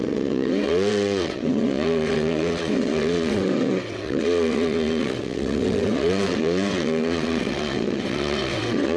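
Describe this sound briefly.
Dirt bike engine revving up and down over and over, the throttle worked in short bursts as the bike picks its way over loose rock.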